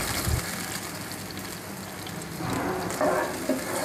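Masala gravy of fried tomato, ginger and chilli paste with water just added, sizzling faintly in a pan while a wooden spatula stirs it.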